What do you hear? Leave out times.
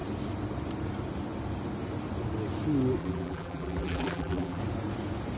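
Steady fan-like workshop background noise, with a few light clicks of small relay parts being handled as a coil is fitted back into a forward/reverse relay.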